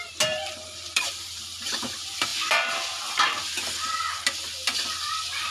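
Slotted metal spatula stirring chopped tomatoes into sizzling fried grated onion in a kadai: a steady frying sizzle, with scraping and about half a dozen sharp clicks of the spatula against the pan.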